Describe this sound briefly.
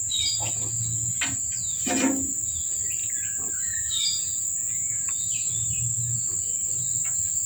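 Steady high-pitched insect drone with scattered bird chirps, and a few sharp knocks or taps.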